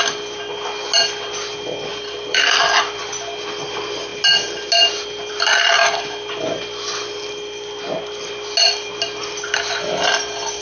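Metal spoon clinking and scraping against a glass bowl while stirring peas with bacon and grated cheese, in irregular clinks about every second or two.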